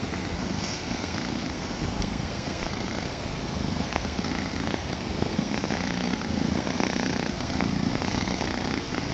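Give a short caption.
Two-month-old Maine Coon kitten purring steadily, faint and close.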